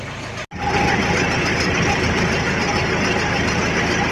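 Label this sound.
combine harvester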